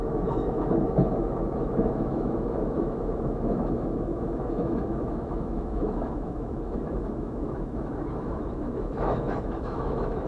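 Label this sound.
freight train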